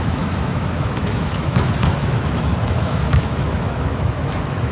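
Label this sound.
volleyball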